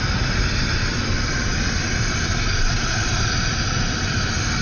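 Hot air balloon's propane burner firing overhead: a steady rushing noise, with one brief knock a little past halfway. The noise cuts off abruptly at the very end.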